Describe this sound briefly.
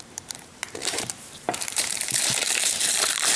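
Plastic shrink-wrap on a small cardboard box being slit with a folding knife, with light scratches and clicks.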